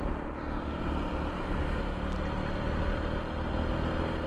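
Motorcycle engine running under light throttle as the bike speeds up, its note rising slightly, with heavy wind rumble on the microphone.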